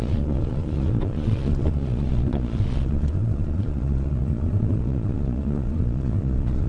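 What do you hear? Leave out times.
A car's engine and tyres make a steady low rumble, heard from inside the cabin while driving over packed snow.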